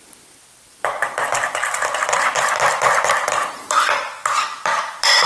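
Metal spoon stirring batter in a glass bowl, clinking and scraping against the glass in quick repeated taps, starting about a second in. One sharper clink comes near the end.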